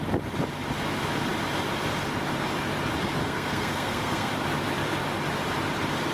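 Diesel engine of the Menck M154 cable crane running steadily, with a couple of short knocks in the first half-second.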